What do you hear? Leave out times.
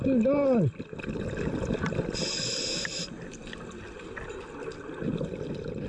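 A scuba diver breathing through the regulator underwater.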